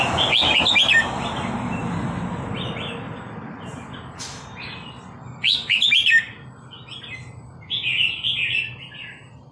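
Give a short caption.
Red-whiskered bulbul singing.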